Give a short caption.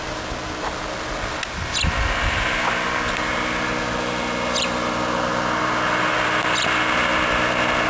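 Motorized hang glider's engine and propeller droning steadily overhead.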